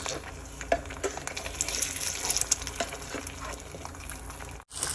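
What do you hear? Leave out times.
Hot bacon grease sizzling and crackling in a small electric cooking pot, with scattered sharp pops.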